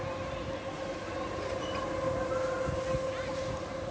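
Spinning amusement-park ride running: a steady mechanical whine over a continuous rumble.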